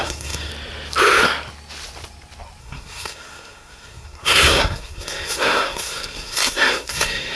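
A man breathing hard in separate breaths while walking, with footsteps and rustling through low sugarcane; a louder rustle about four and a half seconds in, and quicker steps near the end.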